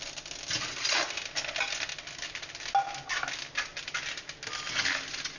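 Mustard and sesame seeds crackling and popping in a hot, dry cast iron kadai with no oil, as pieces of steamed muthiya drop in and are turned with a perforated metal skimmer that scrapes and clinks against the pan.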